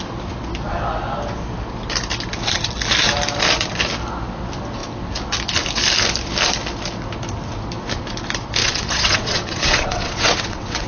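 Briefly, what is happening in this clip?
Trading-card pack wrappers being torn open and crinkled by hand.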